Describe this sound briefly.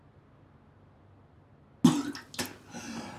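A man coughing and gagging over a toilet in a few harsh bursts.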